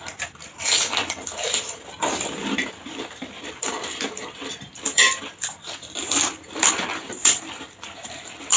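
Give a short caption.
Irregular crackling clicks of crisp pani puri shells being cracked open with the fingers and eaten, with spoons clinking against stainless-steel bowls.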